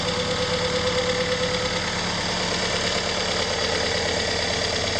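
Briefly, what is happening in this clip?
Freshly rebuilt Willys F134 F-head four-cylinder engine running steadily on its first start after the rebuild.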